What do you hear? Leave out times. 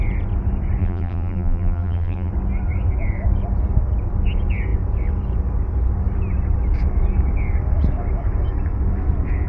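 Small birds chirping now and then, short calls that often fall in pitch, over a steady low hum.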